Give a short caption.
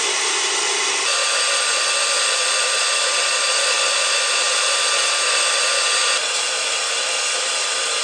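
Blast cabinet running: the compressed-air blast gun hisses steadily as it fires fine glass bead media at the gun's steel parts.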